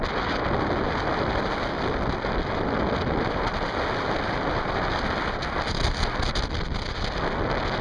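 Strong wind buffeting the camera microphone: a steady, loud rushing noise, with a brief louder gust about six seconds in.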